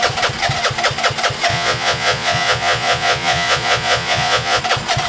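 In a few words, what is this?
motorcycle engine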